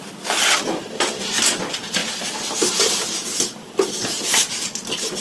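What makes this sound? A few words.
paper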